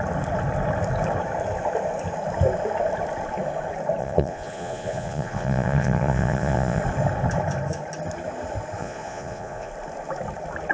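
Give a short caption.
Scuba breathing heard underwater.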